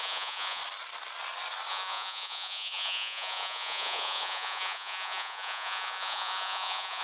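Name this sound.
pocketbike engine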